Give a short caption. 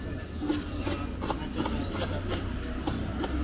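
Small knife chopping a red onion on a wooden cutting board.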